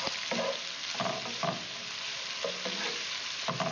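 Sliced bell peppers and onions sizzling in sausage grease in a deep pan with a steady hiss. A wooden spatula stirs them in several separate scraping strokes against the pan, as the vegetables sweat until tender and translucent.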